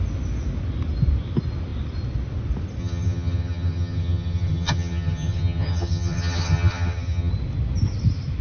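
Woodland birds chirping faintly over a steady low rumble, with one sharp click about halfway through and a rustle of dry leaves as a dog walks across the leaf litter.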